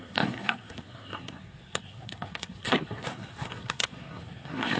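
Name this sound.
utensil scraping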